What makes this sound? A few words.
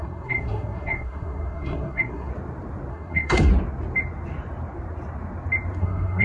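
radio key beep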